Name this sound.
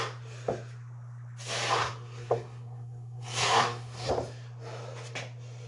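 breathing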